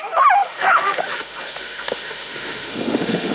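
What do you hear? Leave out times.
A team of harnessed sled dogs barking and yipping, many dogs calling over one another.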